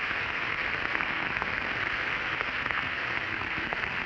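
Steady hiss of radio static on an open air-to-ground voice channel, with a few faint clicks.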